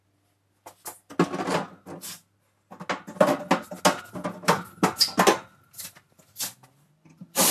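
White wire closet shelf clinking and knocking as it is handled and set into its wall clips. Near the end a Ryobi cordless drill drives a screw through the shelf's support bracket in two short runs.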